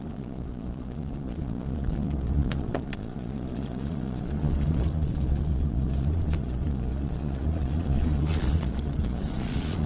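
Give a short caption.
Car driving, heard from inside the cabin: a steady low rumble of engine and tyres on a wet road, with rain on the car.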